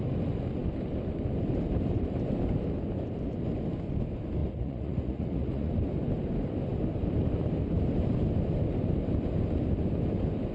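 Wind buffeting a chest-mounted GoPro Hero 2's microphone during a fast downhill mountain-bike descent, a loud, steady low rumble, mixed with the bike rattling over a loose gravel trail.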